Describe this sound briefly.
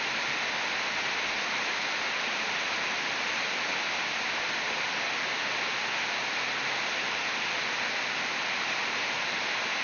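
Waterfall cascading over rock ledges: a steady rushing hiss of falling water, even in level throughout.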